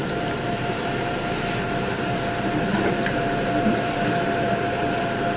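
Seoul Subway Line 9 train running through a tunnel, heard from inside the car: a steady rumble of wheels on rail with a thin, steady whine above it.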